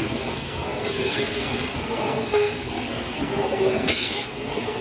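Freight train of hopper wagons rolling past close by: a steady rumble of steel wheels on rail, with a faint squeal that comes and goes and a short hiss about four seconds in.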